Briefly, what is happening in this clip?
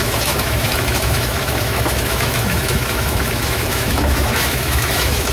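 Stir-fried vegetables and egg sizzling steadily in a frying pan as they are stirred with chopsticks, with scattered clicks of the chopsticks against the pan.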